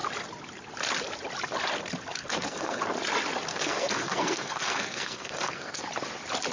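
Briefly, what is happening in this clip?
Sea water lapping and splashing against a kayak's hull, with scattered knocks and rustles as a landed sea bass is handled aboard.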